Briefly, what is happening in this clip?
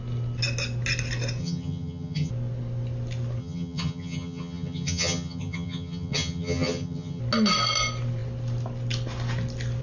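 Close-up eating sounds of oxtails eaten by hand: mouth smacks and sucking on the meat and bones, with scattered sharp clicks and clinks against a metal platter, over a steady low hum.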